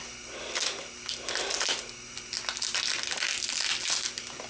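Packaging crinkling and rustling in irregular bursts as it is handled and pulled off an item, starting about a second in.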